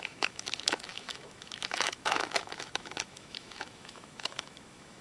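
Trading-card pack wrapper crinkling as it is torn open by hand and pulled off the cards. A run of short crackles, the loudest about two seconds in, thinning out near the end.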